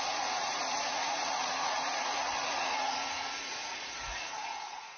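Handheld hair dryer running, blowing wet acrylic pour paint across a canvas: a steady rush of air with a low motor hum and a high whine. It fades over the last two seconds or so.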